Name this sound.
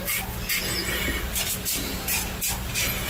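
safety razor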